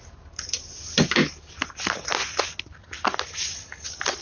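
Irregular crinkles, crackles and clicks of a foil-laminate MRE food pouch being handled and torn open, the loudest about one and a half seconds in.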